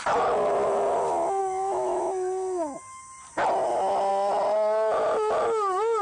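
A Rottweiler howling: two long howls of about three seconds each, the second wavering up and down in pitch near its end.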